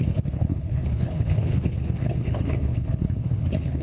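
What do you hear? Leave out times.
Motorcycle engines running at low speed in a slow procession of bikes, heard from on board one of them: a steady, deep engine sound with no pauses.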